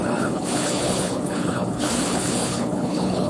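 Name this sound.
breathing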